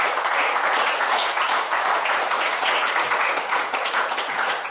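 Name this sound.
applause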